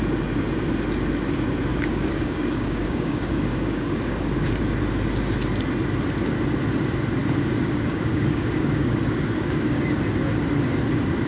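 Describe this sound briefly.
A steady low rumble, with a few faint sharp clicks now and then.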